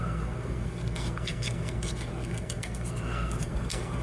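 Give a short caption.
Small scissors snipping paper stickers: a handful of scattered, sharp snips with light paper rustling in between.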